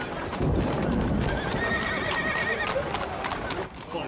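Horse hooves clip-clopping on a street, with a wavering horse whinny in the middle.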